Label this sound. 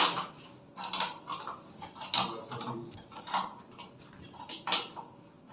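nut and wrench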